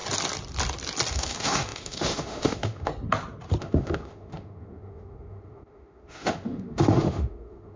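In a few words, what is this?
plastic packaging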